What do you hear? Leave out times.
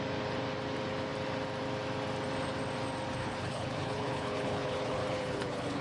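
Fire engine running steadily: a constant droning hum over an even hiss.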